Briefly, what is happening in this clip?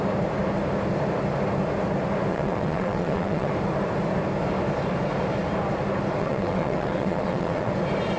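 Steady, unchanging drone of a diesel locomotive engine with train running noise, loud throughout.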